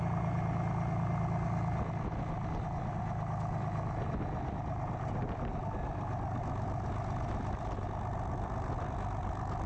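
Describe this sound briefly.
6.7 Cummins diesel race engine running at low speed.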